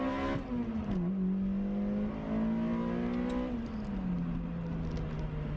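Toyota Corolla Sportivo's 1.8-litre four-cylinder VVTL-i engine, heard from inside the cabin as it accelerates. Its pitch drops at a gear change about half a second in and climbs again. Around three and a half seconds in it falls back and runs at lower revs, then picks up sharply near the end.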